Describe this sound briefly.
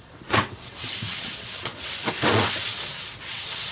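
Foam mattress being handled on a wooden bed frame.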